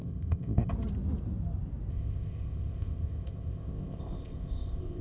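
Steady low rumble of engine and road noise heard from inside a moving vehicle in city traffic, with a few sharp clicks about half a second to a second in.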